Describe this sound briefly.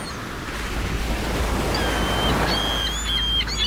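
Wind and water on open estuary.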